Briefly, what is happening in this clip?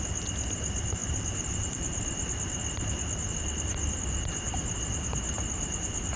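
Steady background hiss with two constant high-pitched tones, like a continuous insect trill, and a few faint clicks.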